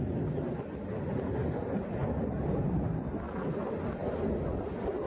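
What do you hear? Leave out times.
Lockheed Martin F-35 Lightning II jet fighter flying overhead.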